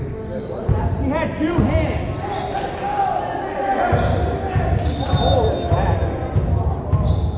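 Gym game noise during a volleyball rally: players and spectators calling out in an echoing gymnasium, with thuds of the ball being struck and a few short high squeaks.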